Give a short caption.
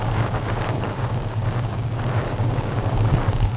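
Wind rushing over a helmet-mounted camera's microphone while cycling along a tarmac path, with a steady low hum and a faint steady high whine underneath.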